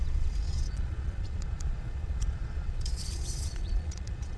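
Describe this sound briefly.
Spinning reel on a feeder rod being wound in, giving a run of fast light clicks over a steady low rumble.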